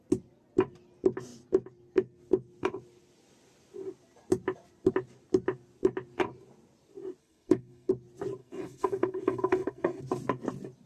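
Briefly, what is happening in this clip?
A hand-held grinding stone (batta) is rubbed and rocked over a flat sil stone, grinding wet turmeric into paste.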